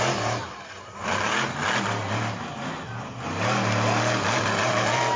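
Overkill Evolution monster truck's engine revving hard, the throttle easing off about a second in and then opening up again, held high and steady over the last couple of seconds.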